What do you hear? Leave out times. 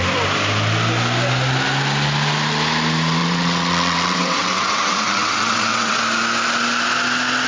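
The supercharged M54 2.5-litre inline-six of a BMW 325ti Compact on a chassis dyno in fourth gear.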